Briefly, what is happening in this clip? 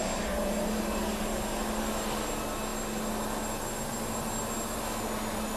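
HiClean HC50B walk-behind floor scrubber-dryer running steadily as it is pushed along, its brush and suction motors giving a continuous hum with a faint high whine. One sharp knock comes late on.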